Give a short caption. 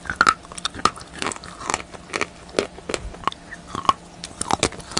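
Wet chalk bitten and chewed right at a small clip-on microphone.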